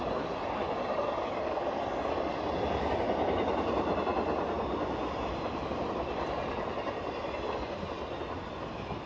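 Intermodal freight train cars rolling past: a steady loud noise of steel wheels on rail. It falls away noticeably near the end.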